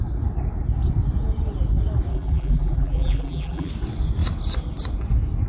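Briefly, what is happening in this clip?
Small birds chirping and calling repeatedly.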